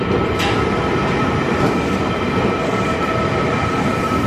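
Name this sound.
electric train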